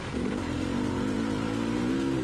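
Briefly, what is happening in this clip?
Two-stroke enduro motorcycle engine revving up and falling back again and again as it is ridden along a dirt track.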